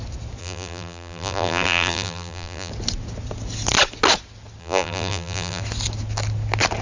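Duct tape being pulled off the roll and torn by hand, with two sharp rips about three and a half seconds in and another near the end, as it is wrapped over the sharp cut metal edges of a dome strut joint.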